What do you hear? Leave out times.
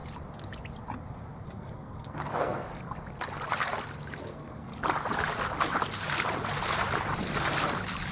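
Water sloshing and splashing as a horse moves about in a shallow puddle.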